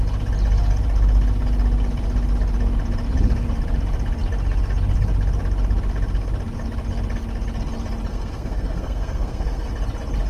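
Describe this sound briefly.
Tractor's diesel engine idling steadily.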